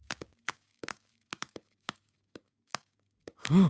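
Footsteps, a series of short sharp steps on a hard floor at about two a second, then a man's pained groan near the end.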